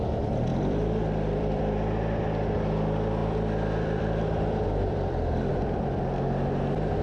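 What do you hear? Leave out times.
The engine of a Craftsman riding lawn tractor running loudly while the tractor is driven.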